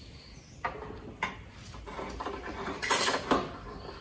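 Small clamp-on bench vise being clamped to a workbench edge: a few sharp metal clinks and knocks as the clamp screw's sliding T-handle is turned, loudest about three seconds in.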